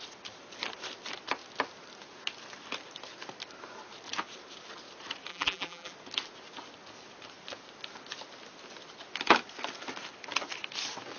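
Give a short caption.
Painted paper and card being handled, folded over a cardboard edge and pressed down on a tabletop: irregular rustling and crinkling with small sharp taps.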